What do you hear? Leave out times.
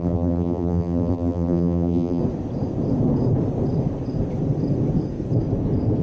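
Rolling thunder.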